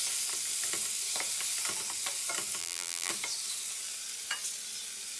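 Chopped onions, tomatoes and peppers sizzling in hot oil in a stainless steel pan. A spatula stirring them scrapes and taps against the pan now and then.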